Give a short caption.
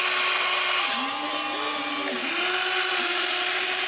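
Huina 1593 RC excavator's electric motors whining in short, overlapping runs as the boom, arm and bucket move.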